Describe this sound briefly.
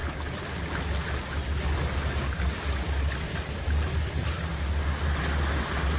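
Boat motor running steadily underway, a low drone.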